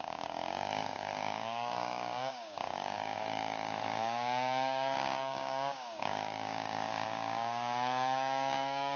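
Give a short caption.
Two-stroke chainsaw cutting through a thick log.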